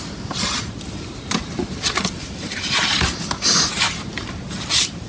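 Handmade paper greeting cards being handled and shuffled on a wooden tabletop: quiet rustling of card stock with scattered light taps and clicks, one sharper click about three seconds in.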